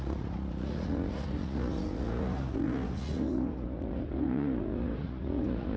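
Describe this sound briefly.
Single-cylinder four-stroke engine of a Husqvarna FX 350 dirt bike being ridden hard, revving up and falling back over and over as the throttle opens and closes, with chassis rattles over it.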